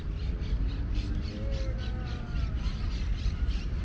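Outdoor ambience in a tree-lined plaza: wind rumbling on the camera microphone, with a quick run of short light clicks about three a second and faint distant calls that glide down in pitch.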